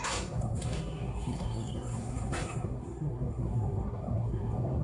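Inside a Toyohashi Railway Mo 780 tram standing at a stop: a steady low rumble with a constant hum from the car's equipment, and a few brief knocks.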